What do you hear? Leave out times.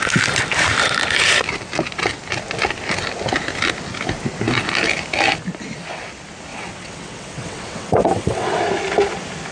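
Hazelnuts crushed under a hand-held stone on a wooden tray.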